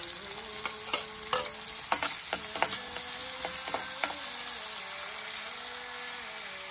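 Chopped red onion sizzling steadily in hot ghee and oil in a steel pan. A metal spoon stirs it, scraping and clicking against the pan in the first half.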